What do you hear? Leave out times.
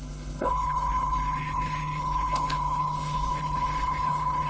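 Steady single-pitch test tone from a signal generator, heard through a Harry Moss PT325 CB radio's speaker.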